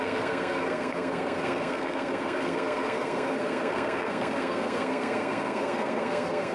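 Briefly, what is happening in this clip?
Sikorsky S-92 search-and-rescue helicopter's rotors and twin turboshaft engines running close by, a dense rotor noise with a steady droning tone that grows slowly louder as it comes in.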